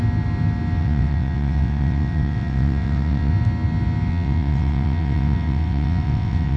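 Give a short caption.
Boeing 737 jet engines at climb thrust heard inside the cabin just after takeoff.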